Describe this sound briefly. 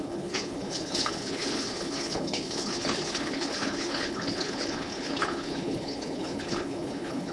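Water from a kitchen faucet running faintly into a plastic water bottle as it is filled.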